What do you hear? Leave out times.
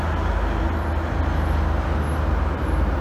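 A slow-moving locomotive consist of two E464 electric locomotives with a D245 diesel shunter between them approaching: a steady low rumble and hum, with no horn or brake noise.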